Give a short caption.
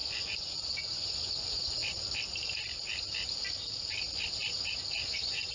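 Insect ambience, like crickets.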